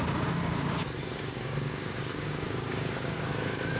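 Steady high-pitched drone of insects, with a low rumble underneath that cuts off about a second in.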